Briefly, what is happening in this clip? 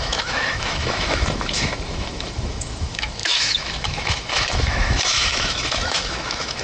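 Irregular sharp clicks and knocks, about a dozen.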